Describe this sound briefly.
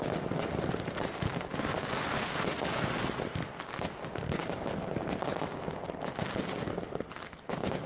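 Consumer fireworks going off in a dense barrage: rapid launches and bursting shells, one pop and bang after another, with a few brief lulls.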